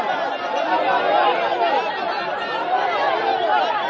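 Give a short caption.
A dense crowd of many people talking at once, a steady mass of overlapping voices with no single speaker standing out.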